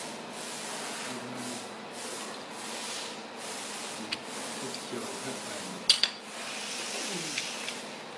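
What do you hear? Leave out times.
Desktop pneumatic hot stamping machine being worked: bursts of hissing compressed air and a few sharp metal clanks over a steady hum.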